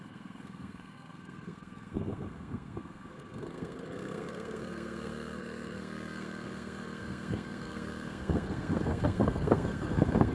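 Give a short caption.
An engine running steadily, with a few clicks.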